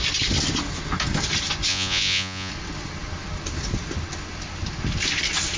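Dry straw and hay rustling in short bursts as two-week-old rabbit kits scramble through their nest bedding, over a steady low rumble.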